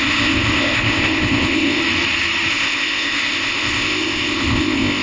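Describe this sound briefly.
Race motorcycle engine running hard at speed, heard from on board over loud wind rush, its pitch rising and falling slowly through the corners.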